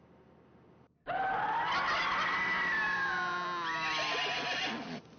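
A loud, long scream starts suddenly about a second in and slides steadily down in pitch over about four seconds before breaking off.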